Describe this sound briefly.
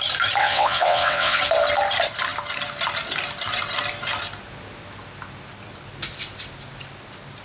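A wire balloon whisk beating eggs in a glass bowl.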